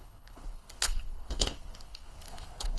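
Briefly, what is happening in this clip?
Plastic wrapper of a baseball card pack being torn open and crinkled.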